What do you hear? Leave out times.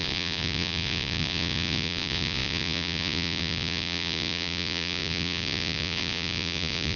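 Large waterfall plunging onto rocks: a steady, loud rush of falling water, a hiss over a low rumble.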